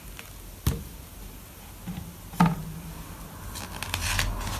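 A hardback picture book being opened on a table: a soft knock about a second in and another just before three seconds as the cover is handled, then quiet paper rustling as the pages are turned.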